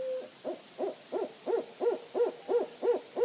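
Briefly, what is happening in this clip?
Owl calling: a short single note.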